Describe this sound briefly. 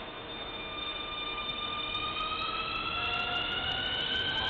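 Keikyu electric train's traction motors whining as it accelerates.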